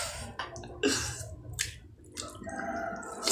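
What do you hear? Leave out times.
A person slurping and chewing a forkful of instant noodles, a mix of soupy and fried noodles, making wet sucking and smacking sounds at irregular intervals.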